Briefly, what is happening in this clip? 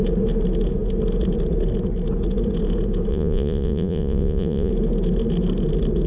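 Steady wind and road rumble on a bike-mounted camera riding at about 37 km/h, with rapid rattling clicks from the road vibration.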